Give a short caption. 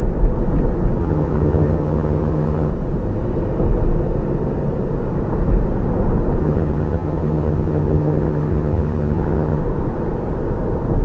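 Mercedes W210 AMG's 5.0 V8 running at a steady cruise, heard from inside the cabin with low tyre and road rumble.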